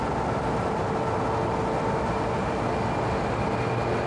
Grevenbroich, Germany - Walking above the mine, stopping to listen
Autumn leaves are on the path, the sky is heavy and grey. The wind gusts strongly. A tree plantation blocks the mine from view.
2 November 2012